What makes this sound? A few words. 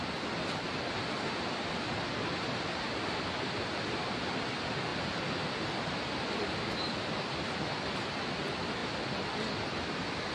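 noise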